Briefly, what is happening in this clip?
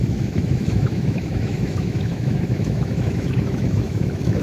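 Wind noise on the microphone, with river water lapping.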